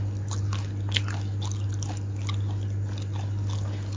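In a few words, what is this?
chewing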